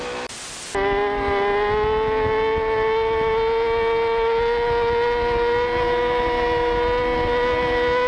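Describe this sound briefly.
Engine sounds from successive onboard clips.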